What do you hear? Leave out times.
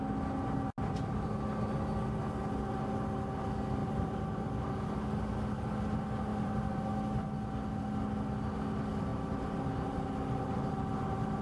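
BC Ferries MV Queen of Cumberland's engines running steadily underway, a loud even drone with a steady hum, heard on the vehicle deck.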